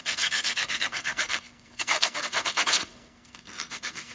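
Hot soldering-gun tip scrubbed rapidly back and forth against emery paper to clean it, in three bouts of fast rasping strokes with two brief pauses.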